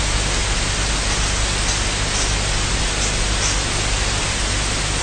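Steady hiss, with a few faint, irregular snips of scissors trimming loose threads.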